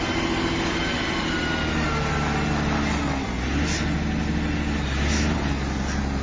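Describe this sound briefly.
Diesel engine of an XCMG LW300KV wheel loader running and revving up and down as it works, with a heavy truck's engine alongside.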